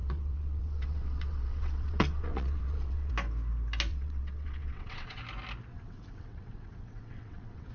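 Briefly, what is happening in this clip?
Small metal tools and lighter parts being handled on a workbench: scattered sharp clicks and taps, about six in all.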